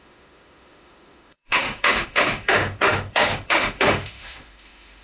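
Hammer blows during work on a new ceiling: about eight sharp strikes in quick succession, roughly three a second, starting about one and a half seconds in.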